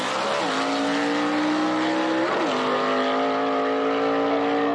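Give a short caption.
Gasser drag car's engine revving unevenly at the starting line.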